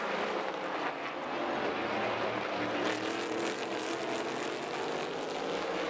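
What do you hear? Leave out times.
Race car engines running hard as a stream of cars laps through a corner: a continuous loud engine sound whose pitch rises and falls over and over as the cars brake, downshift and accelerate past.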